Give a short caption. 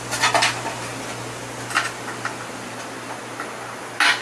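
Scattered light metallic clicks and taps of screws and a tool against the IMSAI 8080's sheet-metal front panel as its screws are worked into the captive nuts.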